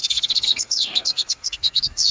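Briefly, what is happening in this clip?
European goldfinch singing.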